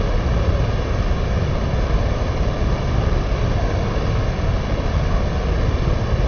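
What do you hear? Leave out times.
Steady low background rumble and hiss of the venue's ambience, with faint indistinct voices.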